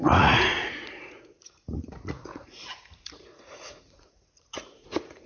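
Close-miked eating sounds: a man chewing, with small wet mouth clicks. One loud burst near the start fades away over about a second, then the chewing goes on softly with scattered clicks.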